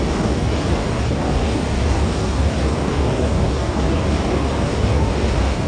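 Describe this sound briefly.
Surf breaking steadily on a wide sandy beach, an even wash of noise with a low rumble of wind on the microphone underneath.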